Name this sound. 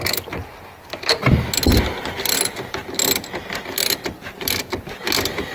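ratchet wrench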